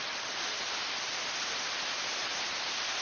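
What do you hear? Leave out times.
Fast river rapids rushing in a loud, steady roar of churning water.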